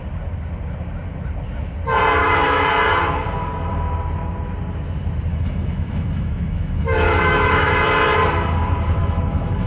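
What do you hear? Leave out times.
Two Norfolk Southern EMD SD40-2 diesel locomotives approaching, the low rumble of their engines growing steadily louder.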